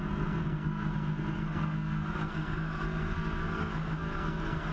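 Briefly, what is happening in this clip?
Superclass ski race boat's engine running flat out at racing speed, a loud steady drone whose pitch dips slightly a few times, with the rush of wind and water over the open cockpit.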